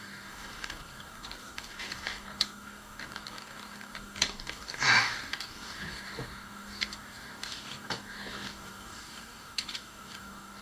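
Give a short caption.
Small plastic model-kit parts being handled and pressed into place by hand: scattered light clicks and taps.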